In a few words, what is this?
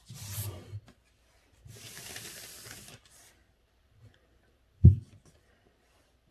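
paper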